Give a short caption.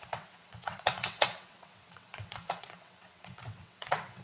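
Typing on a computer keyboard: irregular keystroke clicks.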